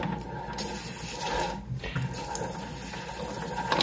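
Aerosol chain lube spraying onto a snowblower's drive chain and sprockets, a steady spray with a short break about two seconds in.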